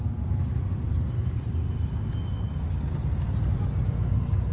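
Outdoor ambience: a steady low rumble with a continuous high-pitched insect drone over it.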